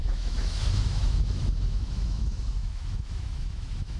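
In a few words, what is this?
wind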